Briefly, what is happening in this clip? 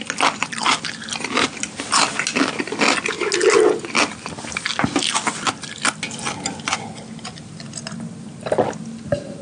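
Close-miked chewing of a chewy rice-paper wrap of spicy fire noodles with enoki mushrooms.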